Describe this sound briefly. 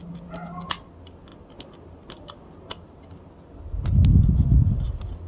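Light, scattered clicks and taps of small metal reel parts and a screwdriver being handled during disassembly of a spinning reel.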